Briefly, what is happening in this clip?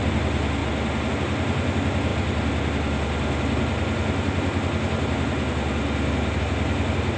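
Diesel-electric freight locomotive (SRT GEA class, D.4512) hauling a freight train, its engine running with a steady low rumble throughout.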